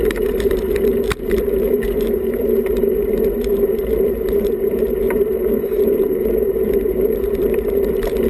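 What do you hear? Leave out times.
Steady riding noise on a bicycle-mounted action camera as a road bike rolls along asphalt at about 15 km/h: a constant rush of wind and road noise with scattered small rattling clicks from the bike and camera mount.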